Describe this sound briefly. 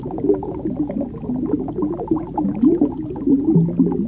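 Underwater sound picked up by a submerged camera: an uneven, dull gurgling and bubbling of water that keeps up throughout, with almost no high sounds.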